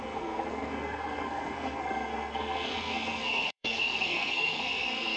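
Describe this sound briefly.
Small toy RC helicopter's electric motors and rotors whirring steadily, the high whine drifting up and down in pitch as the throttle changes.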